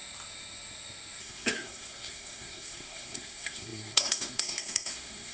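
Light metal clinks against a steel cooking pot. There is one sharp knock about one and a half seconds in, then a quick run of about seven clinks near the end.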